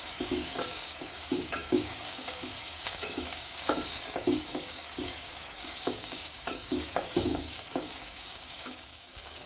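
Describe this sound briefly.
Onions, green chillies, garlic and mint leaves sizzling in sesame oil in a pan, with a wooden spatula scraping and knocking against the pan as they are stirred.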